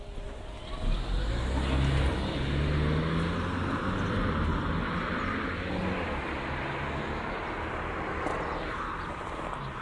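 A car driving past on the road: engine and tyre noise swell about half a second in, with the engine pitch rising briefly, then hold steady.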